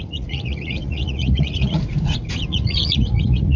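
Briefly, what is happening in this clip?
Many young chicks cheeping continuously in a dense, high-pitched chatter.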